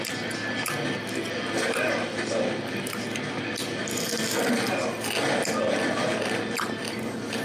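A person eating by hand, chewing with mouth noises, with sharp clicks spaced about a second apart and a few short rustling bursts.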